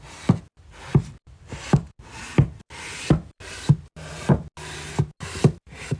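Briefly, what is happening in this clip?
Paperback books being set down and knocked into place on a shelf.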